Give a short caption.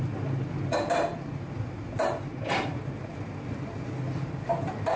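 Metal pots and utensils clinking: about seven short, sharp knocks with a brief ring, scattered unevenly, over a steady low hum.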